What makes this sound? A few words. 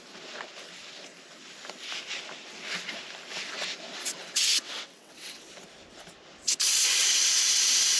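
bicycle tyre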